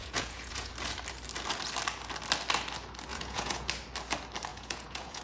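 Thin plastic packaging bag crinkling and crackling in quick, irregular snaps as it is pulled against a katana blade to slit it open.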